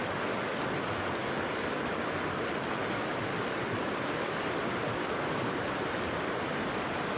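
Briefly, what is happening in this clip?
Wide, low waterfall: water pouring over a broad rock ledge into a river, a steady, even rush without breaks.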